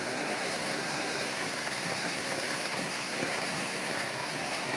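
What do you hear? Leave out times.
Water gushing steadily through a breach raked open in a peat beaver dam as the pond behind it drains.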